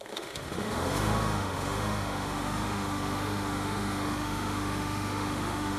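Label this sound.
lawn mower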